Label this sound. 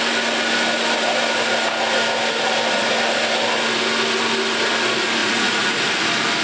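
blender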